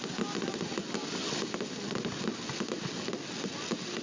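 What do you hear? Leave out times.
Aerial fireworks bursting one after another: a continuous stream of rapid bangs and crackling from crackle-effect shells, with people's voices mixed in.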